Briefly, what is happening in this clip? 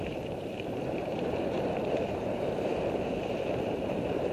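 Commencal Meta AM mountain bike riding fast along a gravel dirt road: continuous tyre-on-gravel rumble and frame rattle.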